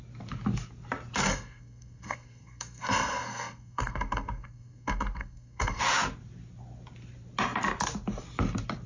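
Clicks, taps and knocks of a plastic stamp-positioning tool, its magnets and a stamp being handled, with one sharp knock about one and a half seconds in. Two brief scuffing passes as an ink pad is pressed and rubbed over the stamp.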